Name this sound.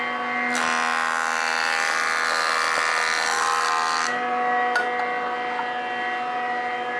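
jointer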